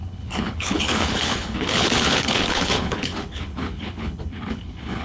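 Crunchy Cheetos being bitten and chewed, a dry crackling crunch, with a louder burst of crackling about two seconds in as a plastic chip bag is handled and crinkled.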